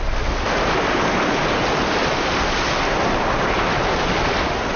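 Small sea waves breaking and washing up on a sandy beach: a steady rush of surf.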